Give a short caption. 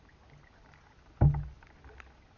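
A kayak being paddled with a two-bladed paddle.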